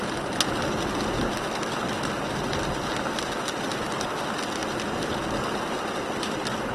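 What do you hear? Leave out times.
Rain on the windshield and roof and tyres hissing on a wet road, heard from inside the cabin of a 1998 Toyota 4Runner while it drives, with a few sharp ticks from drops landing.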